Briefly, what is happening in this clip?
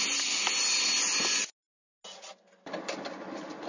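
Moosoo K17 Pro cordless stick vacuum switched to high power: its brushless motor's whine climbs in pitch.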